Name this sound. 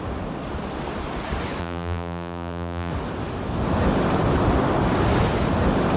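waves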